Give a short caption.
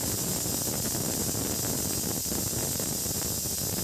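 Marinated pieces shallow-frying in oil in a non-stick pan, a steady sizzle as they are turned.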